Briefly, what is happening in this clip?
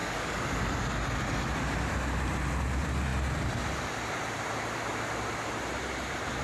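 Large fountain's water jets falling and splashing into the basin, a steady rushing hiss.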